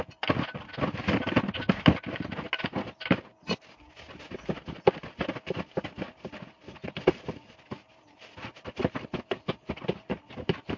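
Clear plastic bag rustling and crinkling as uncooked cheese balls are picked from a plastic tub and dropped into it, with many irregular soft taps and clicks. The rustling is densest in the first few seconds.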